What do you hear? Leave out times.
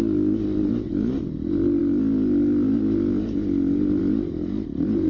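KTM dirt bike engine heard up close from on board, revving up and down continuously with the throttle while riding a twisty wooded trail. It eases off briefly now and then and picks back up sharply.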